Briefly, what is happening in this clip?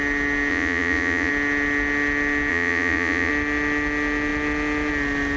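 TBS Caipirinha flying wing's brushless electric motor and pusher propeller whining steadily in flight.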